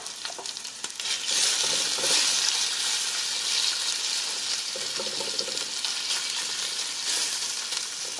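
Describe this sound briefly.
Pieces of bacon sizzling in hot oil in a pot.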